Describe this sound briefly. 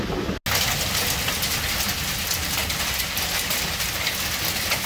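Gusty storm wind buffeting the microphone.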